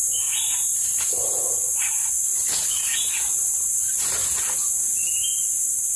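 Forest insects keep up a steady, high-pitched chorus, with a few faint, brief sounds beneath it.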